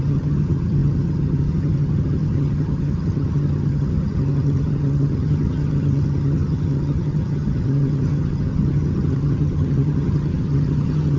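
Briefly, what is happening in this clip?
Cummins ISX 525 hp diesel engine of an International ProStar dump truck running steadily under a full load of about 32 tons of gravel, heard from inside the cab.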